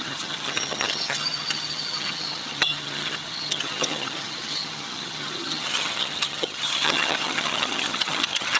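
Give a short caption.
Broccoli leaves rustling and stalks snapping and being cut as the plants are stripped and harvested by hand, with many sharp clicks. A bird calls a couple of times in the background.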